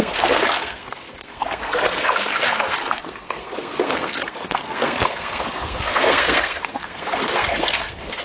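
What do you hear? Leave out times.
Water sloshing and splashing around legs as several people wade through a thigh-deep river, swelling and fading with each stride.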